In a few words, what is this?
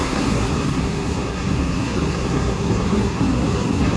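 ocean waves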